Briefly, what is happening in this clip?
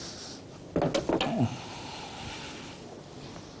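A few clicks and knocks.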